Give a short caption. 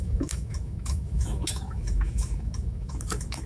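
Low rumble of Norfolk Southern GP60 and GP38-3 diesel locomotives moving slowly past, with many irregular sharp clicks and knocks over it.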